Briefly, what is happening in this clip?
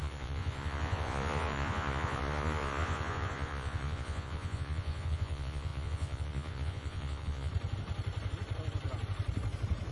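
Steady low rumble of an idling vehicle engine.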